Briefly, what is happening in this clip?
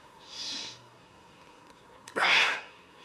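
A man breathing hard through a set of cable curls.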